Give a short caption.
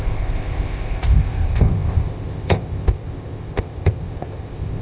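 Cabin sound of a 2012 Kia Picanto 1.0 automatic, its three-cylinder engine running at low speed.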